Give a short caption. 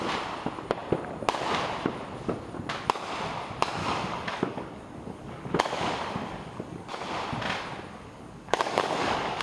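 Backyard aerial fireworks going off.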